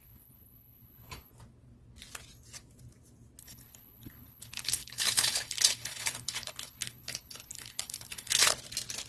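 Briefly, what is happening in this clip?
Foil Pokémon TCG booster pack wrapper being torn open and crinkled. Tearing and rustling come in bursts.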